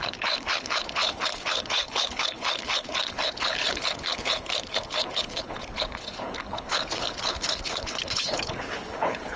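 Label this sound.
cooking utensils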